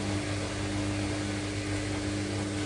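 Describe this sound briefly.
Logik washing machine's drain pump humming steadily as it pumps water out of the drum ahead of an intermediate spin.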